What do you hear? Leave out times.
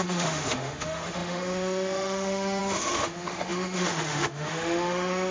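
Electric juicer's motor running while beetroot chunks are pushed down its feed chute. The hum sags in pitch each time a chunk meets the cutter and climbs back, with grinding crackles.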